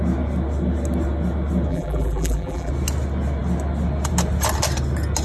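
A few faint clicks of stainless cuticle nippers working at a toenail, then sharp metallic clinks near the end, the loudest just before it ends, as metal nail tools are handled in a steel tray. A steady low hum runs underneath.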